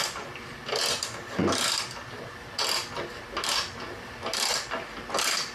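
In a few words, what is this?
ratchet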